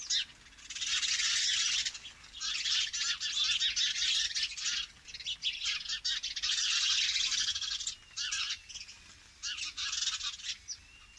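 A flock of sparrows chirping together in a horse chestnut tree as they settle on branches to roost for the night. The chatter comes in loud bouts a second or two long, with quieter gaps between them.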